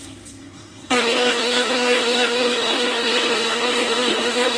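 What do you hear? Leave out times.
Electric mixer grinder blending watermelon pieces with sugar.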